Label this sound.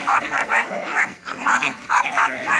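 dog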